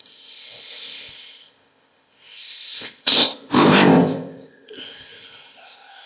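A person sneezes once, loudly, about three seconds in, after a short intake of breath.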